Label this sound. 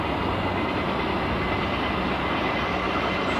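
diesel railcar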